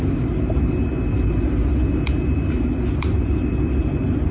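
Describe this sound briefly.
Handheld Geiger counter clicking: about five sharp, single clicks at uneven intervals, each one a detected radiation count, at a low dose rate of a few tenths of a microsievert per hour. A steady low hum runs underneath.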